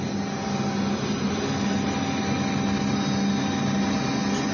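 HKI 4025 CNC milling machine spindle running at 2000 rpm with an end mill fitted, a steady hum with a steady tone, spinning freely above the workpiece without cutting yet.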